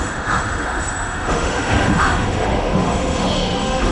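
Electric multiple-unit suburban train heard from inside the coach as it moves off along a station platform: steady running noise of wheels on rail with faint motor tones, and a faint whine that rises near the end as it picks up speed.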